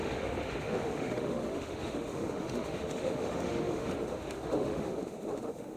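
Wind rushing over the camera microphone as a snowboard slides fast through deep powder: a steady, loud rushing noise that eases off near the end as the rider slows.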